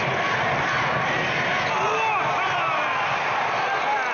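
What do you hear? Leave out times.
Live basketball game sound on a hardwood court: many short sneaker squeaks and the thump of the ball being dribbled, over a steady background of arena voices.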